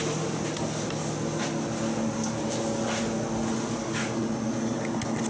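A steady low machine hum with several even tones, and a few faint clicks and taps scattered through it.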